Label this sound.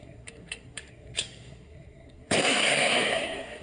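pistol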